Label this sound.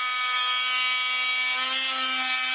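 oscillating multi-tool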